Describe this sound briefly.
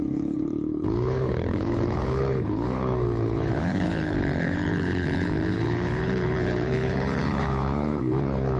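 Dirt bike engine running and revving up and down as the bike is ridden, heard up close from the bike itself.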